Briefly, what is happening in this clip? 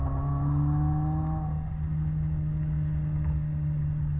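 2018 Subaru WRX's turbocharged 2.0-litre flat-four running through a Nameless axle-back exhaust while driving.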